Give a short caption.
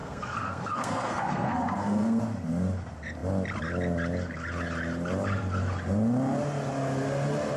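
Classic Ford Escort Mk2 driven hard through a cone slalom, its engine revving up and falling back again and again as it is worked between the cones, with some tyre squeal.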